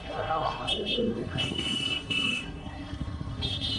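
Busy street traffic: a constant rumble of rickshaw and motorbike engines, cut by several short, high-pitched horn beeps, with people's voices in the first part.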